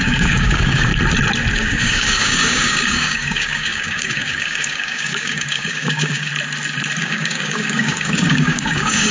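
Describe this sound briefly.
Scuba diver breathing through a regulator, heard underwater.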